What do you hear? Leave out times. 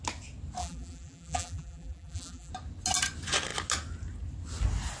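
Kittens eating from plastic bowls: irregular sharp clicks and crunches of chewing and of food against the bowls.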